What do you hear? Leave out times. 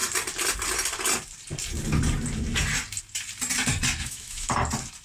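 Kitchen clatter: a china plate and a metal spoon clinking and scraping, with several sharp knocks.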